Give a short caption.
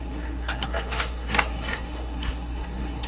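Steady low hum of a large pot at a rolling boil on a gas stove.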